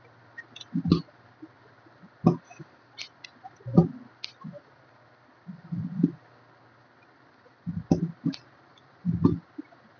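Rubik's cube, freshly lubricated, being handled and wiped with a tissue: irregular clicks and soft knocks of the plastic pieces, with short bursts of rubbing.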